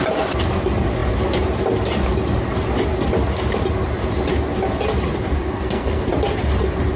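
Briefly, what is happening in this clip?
Tinplate can production line machinery running, a steady mechanical din with dense, irregular clicking and clattering of metal parts and cans.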